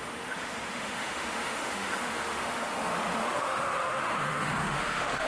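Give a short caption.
A car drives past on a snow-covered street.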